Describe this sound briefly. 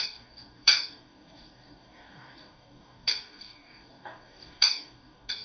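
A spoon clinking and tapping against a glass salad bowl while thick mayonnaise is spread over a salad layer. The clinks are scattered.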